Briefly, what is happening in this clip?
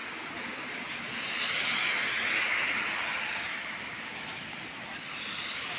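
Steady rain hiss with a car passing on a wet road.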